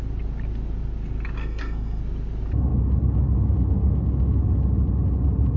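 Steady low rumble inside a car's cabin with the engine running, with a few faint clicks about one and a half seconds in. About two and a half seconds in it changes abruptly to a louder, heavier rumble of the car driving along a highway.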